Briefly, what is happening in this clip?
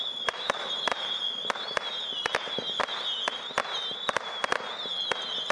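Winda 'Star Spangled Saturn' 440-shot saturn missile battery firing nonstop: a rapid stream of sharp pops and crackles over a steady high whistle from the whistling shots.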